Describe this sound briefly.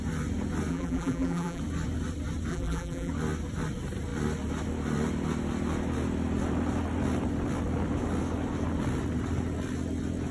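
Honda TRX450 quad's engine running loudly at a mostly steady pitch, held on the throttle, with light crackling ticks over it.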